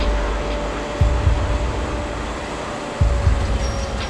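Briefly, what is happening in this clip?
Train rolling slowly along the rails.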